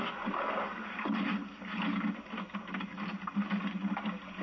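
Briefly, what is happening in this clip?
Hand oyster tongs being worked over the side of a small boat: irregular knocking and clatter of the wooden shafts and shells, over a steady wash of water and wind.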